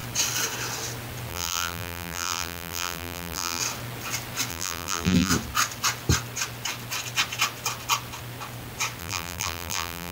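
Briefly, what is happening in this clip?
3D-printed injector safety razor with a Schick injector blade scraping through lathered stubble: faint, quick scratchy strokes in runs.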